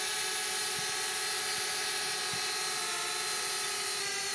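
Flitt foldable selfie drone's motors and propellers whining steadily, several tones at once, the pitch shifting briefly near the end as the drone manoeuvres.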